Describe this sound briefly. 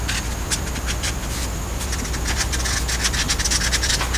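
Felt-tip marker writing on paper: rapid runs of short scratchy strokes as letters are drawn.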